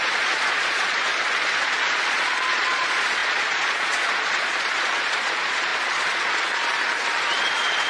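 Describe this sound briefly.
Large arena crowd applauding steadily.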